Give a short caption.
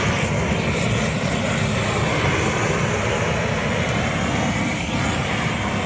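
Handheld LPG blowtorch burning with a steady rushing hiss of gas and flame, singeing the hair off a slaughtered pig's ear and head.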